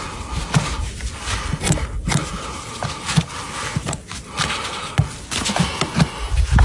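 Irregular sharp clicks and knocks of a horse's hoof being handled and worked on a metal hoof stand, about one or two a second.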